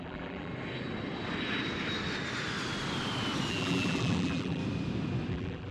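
Jet airliner taking off and climbing away: a steady engine rush that grows louder to a peak about three and a half seconds in, with a high whine slowly falling in pitch.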